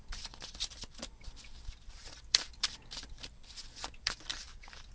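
A deck of tarot cards being shuffled by hand: a quick, uneven run of papery flicks and snaps.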